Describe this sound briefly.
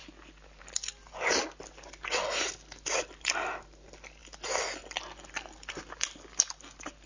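Close-miked crunching bites and chewing of raw red onion and braised meat, short crunches coming irregularly, one after another.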